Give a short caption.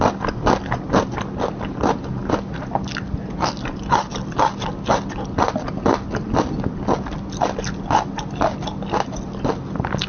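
Close-miked chewing of spicy cold noodles with whelk, young radish kimchi and cucumber.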